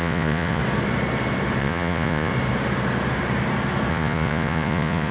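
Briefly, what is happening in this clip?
Tractor engine and a Kuhn Primor 3560 straw chopper running together.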